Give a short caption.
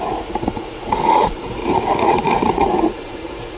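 Breville air fryer oven running, a faint steady hum.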